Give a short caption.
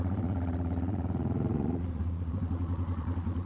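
Motorcycle engine and exhaust heard from the rider's seat, running at low speed in slow traffic, its pitch dropping and rising a few times as the throttle and gears change.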